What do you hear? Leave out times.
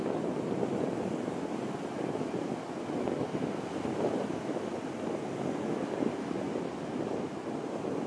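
Small surf waves breaking and washing up on a sandy beach: a steady rush of water.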